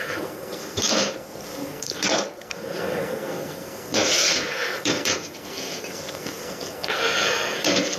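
Handling sounds at a stainless steel sink: a metal gooseneck kettle and a cup are set down and moved, giving about six sharp knocks and clatters, with a short rustling hiss about seven seconds in.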